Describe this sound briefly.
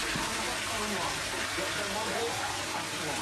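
Steady splashing of water pouring into a large aquarium as it is refilled with fresh water.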